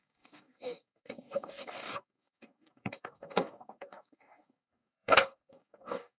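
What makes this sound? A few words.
shrink wrap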